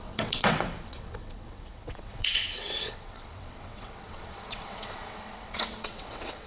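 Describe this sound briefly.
Close-up eating sounds of fish eaten by hand: scattered mouth clicks and smacks.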